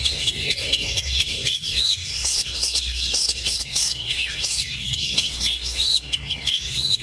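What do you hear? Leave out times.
Oriental magpie-robins singing, many birds at once in a dense, continuous chorus of high chirps and whistles.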